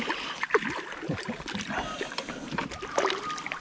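Hooked golden perch splashing at the water's surface beside the boat, a run of irregular small splashes and water slaps.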